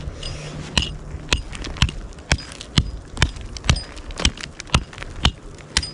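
Small hatchet chopping into river ice in steady, sharp strikes about two a second, chipping out a test hole to check the ice's thickness.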